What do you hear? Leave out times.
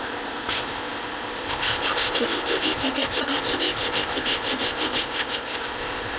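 Hammer blows driving a wooden stick leg into a hole bored in a log round.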